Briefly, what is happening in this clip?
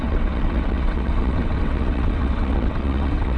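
Bensen B7M gyrocopter's engine running steadily at high power through the takeoff roll and climb-out, with a heavy deep rumble of wind on the microphone.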